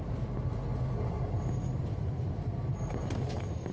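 Cummins ISL9 diesel engine of a 2011 NABI 40-SFW transit bus, heard from on board, running with a steady low drone. Several sharp clicks or rattles come near the end.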